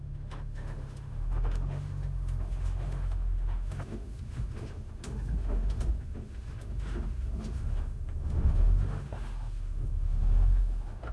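1993 Subaru Sambar kei truck's 660 cc engine running at low speed, heard from inside the cab, with scattered knocks and rattles as the loaded truck goes over a bumpy dirt trail.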